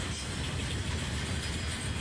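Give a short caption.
Freight train cars rolling past with a continuous rumble and clickety-clack of wheels over rail joints.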